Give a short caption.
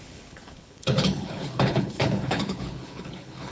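A metal muffin pan being set onto an oven's wire rack and slid in: a few faint knocks.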